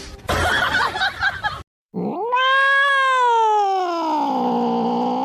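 Domestic cat yowling in a face-off with another cat: one long drawn-out call that starts about two seconds in, rises quickly, then slides slowly down in pitch.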